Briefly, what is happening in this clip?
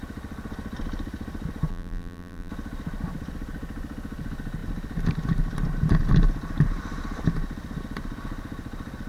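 Dirt bike engine running steadily as the bike is ridden along a rough dirt trail.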